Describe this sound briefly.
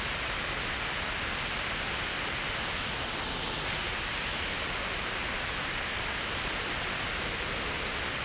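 Steady rush of wind over a helmet camera's microphone during wingsuit freefall.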